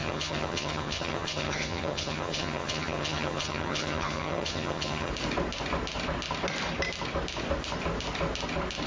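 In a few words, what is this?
hammer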